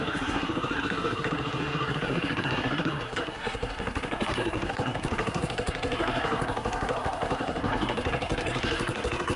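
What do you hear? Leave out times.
KTM 350 EXC-F single-cylinder four-stroke dirt bike engine idling at standstill, with a steady low note.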